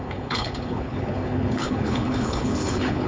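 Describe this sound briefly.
Kitchen utensils clinking against a ceramic bowl and a steel pot while the bowl is served.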